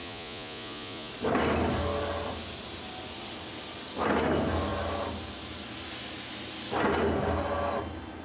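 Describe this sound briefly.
Servo-driven flying shear press cycling automatically, cutting vinyl with a crop die.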